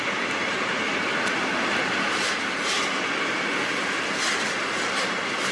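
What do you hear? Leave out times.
Freight train's container and tank wagons rolling past close by: a steady noise of wheels on rails.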